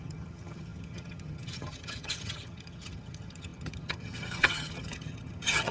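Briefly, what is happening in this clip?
Wood fire crackling in the firebox of a small wood-fired kiln.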